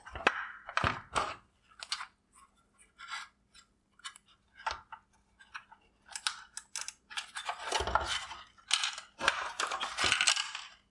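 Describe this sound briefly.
Black plastic cover being unscrewed and worked off the LED drive unit of a Mercedes-Benz GLE LED headlight: irregular plastic scraping, creaking and sharp clicks as it is handled and pried free.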